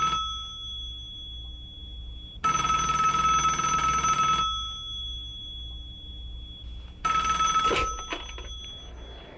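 A red rotary-dial telephone ringing in rings about two seconds long, each leaving a fading tone. The third ring is cut short near the end by a couple of clicks as the handset is lifted to answer.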